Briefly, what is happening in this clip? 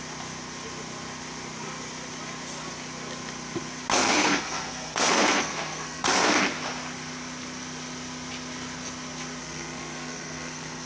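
Pistol shots from elsewhere on the range: a single shot.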